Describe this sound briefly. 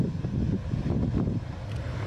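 Boeing 737-800's CFM56 jet engines at taxi power, a low rumble, mixed with wind buffeting the microphone.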